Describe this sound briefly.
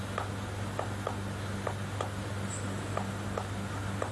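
Pigeon pecking at a wooden board.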